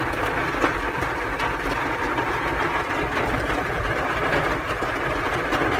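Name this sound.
blower fan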